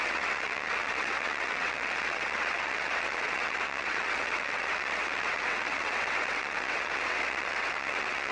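Steady hiss of band noise from a ham radio receiver on 40-metre single sideband, with no station transmitting. The noise is strongest through the voice range and does not change.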